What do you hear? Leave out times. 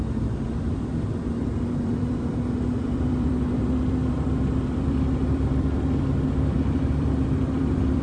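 Truck engine running steadily, a low drone whose pitch slowly rises and falls.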